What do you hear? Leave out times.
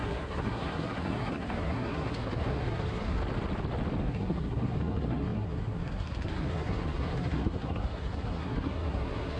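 Robinson R44 helicopter in low flight, heard from inside the open-doored cabin: a loud, steady drone of rotor and six-cylinder piston engine with rushing air.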